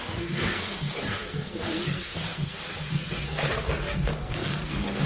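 Dried maize kernels rustling and pouring as hands stir and scoop them through a heap, mixing in insecticide dusting powder to protect the stored grain.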